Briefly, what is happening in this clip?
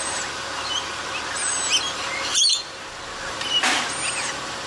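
A flock of rainbow lorikeets calling: many shrill chirps and screeches in quick overlapping runs.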